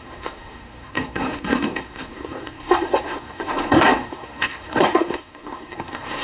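Cat scrabbling and squeezing through the gap under a door, with cans knocking and clattering under her paws as she forces her way in: three sharp clanks about two and a half, three and a half and four and a half seconds in, the middle one loudest, between softer scraping and rustling.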